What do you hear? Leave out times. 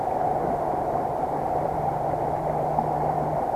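Steady rush of a small river flowing over stones.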